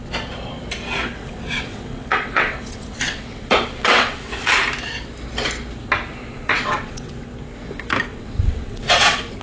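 Tableware clinking: metal chopsticks knocking against dishes and bowls on a meal tray, in a string of irregular short clinks and clatters. A low thump comes about eight and a half seconds in.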